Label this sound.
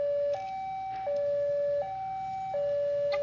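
level crossing alarm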